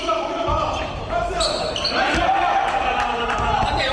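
Basketball game play on a hardwood gym floor: a basketball bouncing, sneakers squeaking and players' voices calling out.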